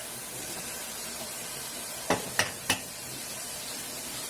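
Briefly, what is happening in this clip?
Eggs being cracked against the rim of a mixing bowl.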